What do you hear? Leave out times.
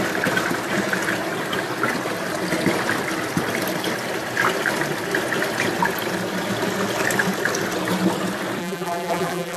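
Tap water running steadily in a thin stream into a plastic basin of water, with scattered light ticks from a knife and hands working fish on a wooden cutting board.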